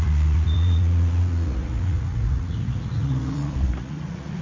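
Renault Mégane RS's turbocharged four-cylinder engine, heard through its Akrapovič exhaust, running at low revs with a strong low note that rises gently in pitch about three seconds in. A short knock sounds just before the end.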